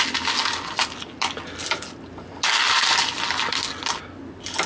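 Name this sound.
ice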